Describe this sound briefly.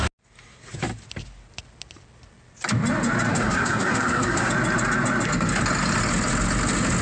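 Skid steer loader's diesel engine cold-starting in winter.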